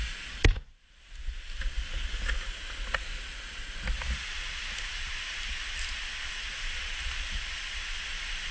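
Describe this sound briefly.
Ice axe picks striking the ice of a frozen waterfall.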